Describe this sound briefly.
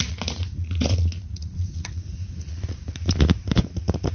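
Campfire of dry twigs and sticks crackling, with frequent sharp pops over a low steady rumble.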